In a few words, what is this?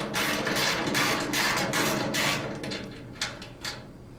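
ratchet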